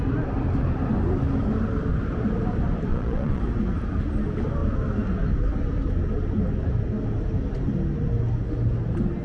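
City street ambience: a steady rumble of road traffic, with passers-by talking, one voice heard briefly at the start.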